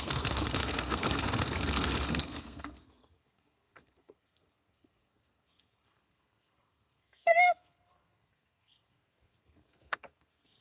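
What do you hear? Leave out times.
Steady rushing noise of travel along a gravel road, wind and rolling wheels, in two long stretches that each cut off abruptly.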